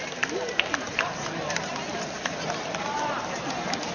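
Athletics stadium ambience: faint distant voices over a steady background hum, with a few short sharp clicks.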